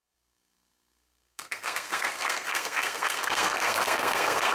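Audience applauding, starting suddenly after about a second and a half of silence and growing louder about halfway through.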